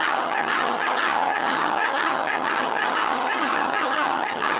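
Many voices of a gathered crowd overlapping continuously, with no single voice standing out.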